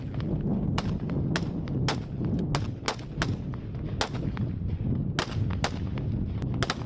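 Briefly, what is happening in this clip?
Rifle fire on a range.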